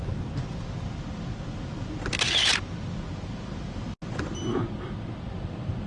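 A camera shutter firing in a quick burst of clicks, about two and a half seconds in, over a steady low room hum.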